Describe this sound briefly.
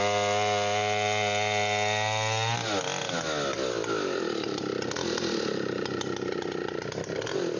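Vintage 90cc-class two-stroke chainsaw cutting a log at full throttle.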